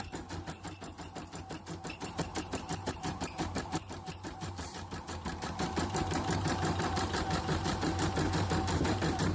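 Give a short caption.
CNY E900 embroidery machine stitching on a test run, its needle-bar mechanism and belt-driven handwheel clattering in a fast, even rhythm.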